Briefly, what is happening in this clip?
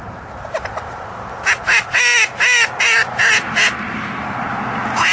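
Duck call blown in a quick run of seven quacks.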